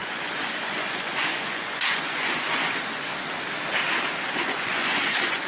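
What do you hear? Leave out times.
Steady rushing noise of rain and running water.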